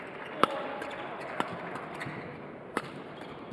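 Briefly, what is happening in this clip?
Badminton rackets striking the shuttlecock during a doubles rally.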